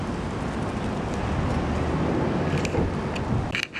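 Steady outdoor rushing noise, a haze of wind and road noise with a low rumble, that drops away just before the end, with a couple of short clicks.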